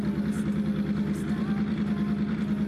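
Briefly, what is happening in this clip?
Yamaha R1 sport bike's inline-four engine running steadily, held at one even pitch.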